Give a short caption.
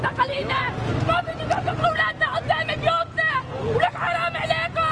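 Protest crowd: many voices shouting and talking over one another, with a steady babble underneath.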